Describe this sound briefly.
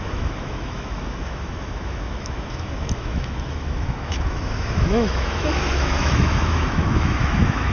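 Wind rumbling on the microphone over outdoor street traffic.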